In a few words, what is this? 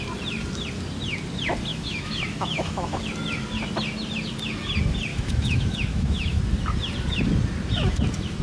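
chicken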